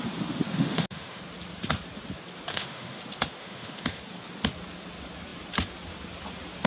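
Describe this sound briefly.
A long curved knife chopping into earth and roots at the base of a bamboo clump.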